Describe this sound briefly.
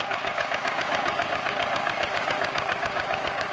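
Single-cylinder diesel engine of a Kubota walk-behind (two-wheel) tractor running steadily with an even, fast chugging beat as it pulls through muddy plowed ground on cage wheels.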